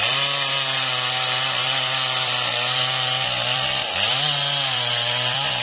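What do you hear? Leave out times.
Stihl MS 440 two-stroke chainsaw at full throttle cutting into a mahogany trunk.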